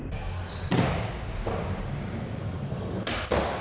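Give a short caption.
Skateboard wheels rolling on a hard skatepark floor, with several sharp clacks and thuds of the board slapping and landing on the ground.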